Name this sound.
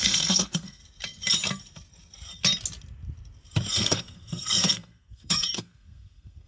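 steel discs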